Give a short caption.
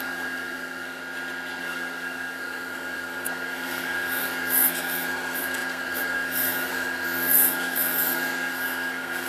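A steady machine hum made of several fixed tones.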